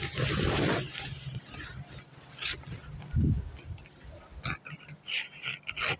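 Silk saree fabric swishing as it is lifted and spread out, loudest in the first second, followed by softer rustles and a low brush of cloth about halfway through.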